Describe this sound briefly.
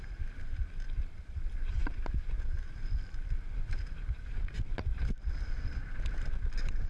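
Mountain bike riding on a dirt trail: a steady low rumble of wind on the microphone and tyres on the ground, with sharp clicks and knocks as the bike rattles over bumps.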